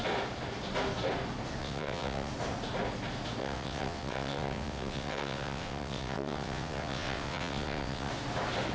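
Busy commercial kitchen: a steady low machine hum with irregular clatter and knocks of kitchen work, roughly one a second.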